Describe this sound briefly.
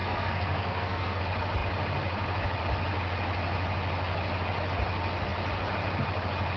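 Steady low hum under an even hiss, with a few faint knocks.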